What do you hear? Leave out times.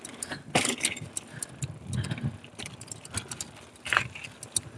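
Carrera Hellcat mountain bike rattling and clattering over a rough trail: an irregular stream of clicks and knocks from the bike's parts.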